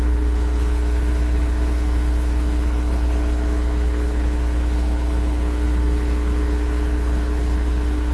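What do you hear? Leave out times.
A faint, steady low hum with a light hiss.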